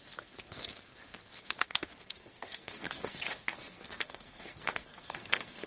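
A large folded paper poster being unfolded by hand: irregular paper rustling and crinkling with scattered short snaps and clicks as the folds open.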